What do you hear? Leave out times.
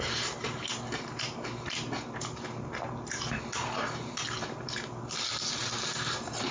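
Close-miked eating of crispy fried chicken: crackly crunching bites and wet chewing.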